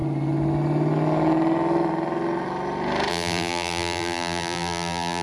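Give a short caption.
Ford Mustang GT's supercharged 5.0 V8 running through a newly fitted Corsa Extreme cat-back exhaust: a steady deep idle.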